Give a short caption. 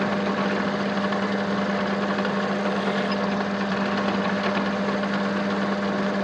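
Metal lathe running steadily with a constant hum, turning a cast aluminium-bronze workpiece while the cutting tool takes off chips.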